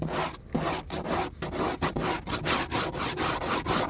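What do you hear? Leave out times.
Fingers scratching and rubbing across the surface of a cutting board.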